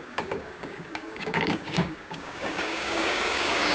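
A few clicks and knocks as a power plug is pushed into a wall outlet. Then, a little under three seconds in, the faint steady whir of the airblown inflatable's built-in blower fan starts up and slowly grows louder as it begins to inflate the figure.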